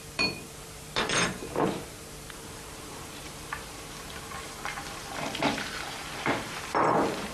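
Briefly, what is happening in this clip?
A fork beating eggs in a glass bowl.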